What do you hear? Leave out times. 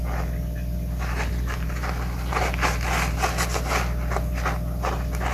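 A kitten digging and scratching in granular cat litter in a plastic litter box: irregular rustling scrapes and patters of the granules, over a steady low hum.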